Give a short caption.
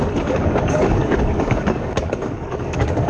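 Blackpool Boat tram car 606 running along the line: a steady rumble of steel wheels on the rails, broken by frequent irregular clicks and clacks.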